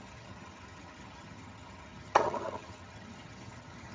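Sugar syrup boiling in a pan with a steady, faint bubbling, being cooked down toward one-thread consistency. A little past halfway, a single sharp knock sounds, as of the steel spoon striking the pan.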